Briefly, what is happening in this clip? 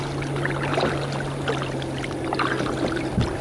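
Kayak paddling.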